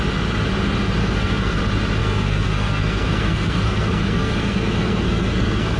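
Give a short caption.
Diesel engine of a loaded Dongfeng logging truck pulling steadily uphill under load, slowly growing louder as the truck comes closer.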